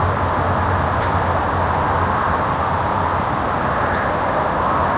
BG SaSc Autobahn Highway Background Far Germany
Autobahn Highway Background Far Germany